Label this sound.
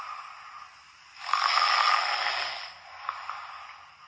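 snoring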